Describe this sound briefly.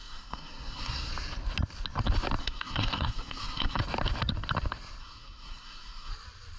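Skis scraping and carving over firm, crunchy snow, heard from a camera on the moving skier, with a rush of air noise on the microphone.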